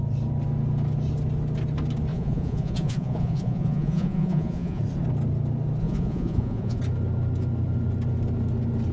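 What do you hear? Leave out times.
Subaru STI's turbocharged flat-four engine pulling the car along a gravel road, heard from inside the cabin.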